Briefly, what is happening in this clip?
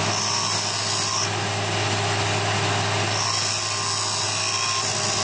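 Benchtop belt-and-disc sander running with a steady motor hum while a tool-steel bar is ground on its sanding disc, throwing sparks; the grinding hiss comes and goes as the steel is pressed on and lifted off.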